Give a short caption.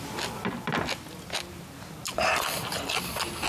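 Close-miked chewing and wet mouth sounds of someone eating a large mouthful of bibimbap, full of quick clicks and smacks. A wooden spoon scrapes and taps against the cast-iron cauldron lid serving as the plate.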